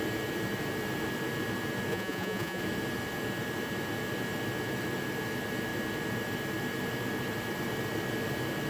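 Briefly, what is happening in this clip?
A steady machine drone with a thin, high whine running through it, unchanging throughout.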